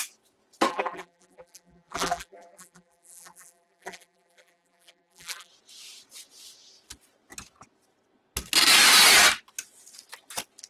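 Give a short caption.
A cardboard comic box being handled and taped shut.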